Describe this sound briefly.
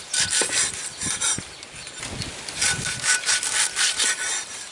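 Heavy cleaver slicing through a lemongrass stalk on a wooden chopping block: rapid, uneven strokes, each a crisp cut and a knock on the wood.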